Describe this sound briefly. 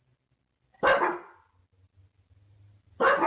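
Yellow Labrador retriever barking.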